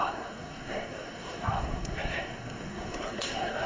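Football players' short shouts carrying across the pitch, several brief calls over a steady open-air background, with one sharp knock about three and a half seconds in.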